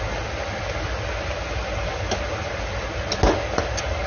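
A few sharp clicks and knocks of a spice shaker being shaken over a skillet and handled, the loudest about three seconds in, over a faint steady hiss from the pan of spinach.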